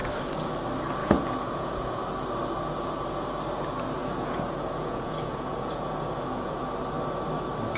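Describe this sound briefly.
Bidet parts and metal fittings being handled and set down: a handful of scattered sharp clicks and knocks.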